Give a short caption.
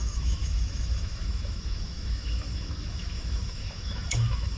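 Insects calling.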